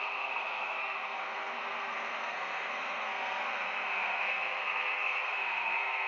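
Model of a DB V 100 diesel locomotive running along the layout's track with its train of coaches, a steady diesel-engine-like running sound with motor and wheel noise, growing slightly louder as it comes closer.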